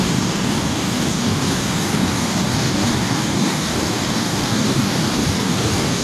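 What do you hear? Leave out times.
Water from a full reservoir pouring over a concrete dam spillway and crashing into churning white water below, making a loud, steady rushing sound.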